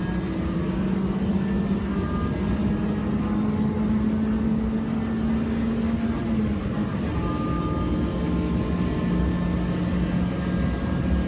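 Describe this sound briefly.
A car's engine running hard at speed, heard from inside the car over steady road and tyre noise on a wet track. The engine note climbs.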